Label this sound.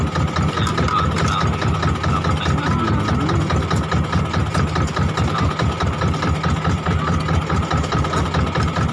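boat engine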